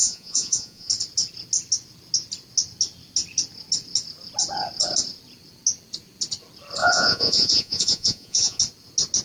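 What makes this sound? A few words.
insect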